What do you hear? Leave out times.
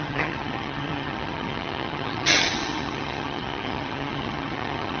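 Class 150 Sprinter diesel multiple unit idling with a steady low diesel hum.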